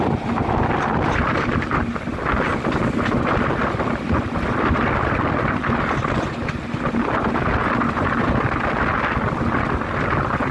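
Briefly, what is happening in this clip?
Class 33 diesel locomotive's Sulzer eight-cylinder engine running as it hauls the train, heard from an open carriage window just behind it, with heavy wind buffeting on the microphone.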